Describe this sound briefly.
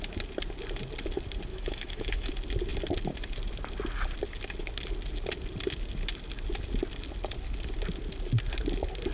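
Muffled underwater rushing and gurgling of water around a GoPro in its waterproof housing.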